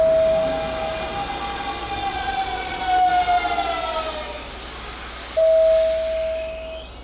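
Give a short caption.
Hanshin 5500 series electric train's traction motors whining, the whine falling slowly in pitch as the train brakes.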